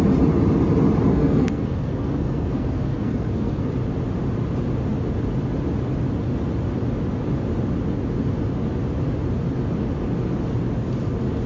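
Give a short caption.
Steady low rush of cabin noise inside an Airbus A320 in cruise, from the engines and the air streaming past the fuselage.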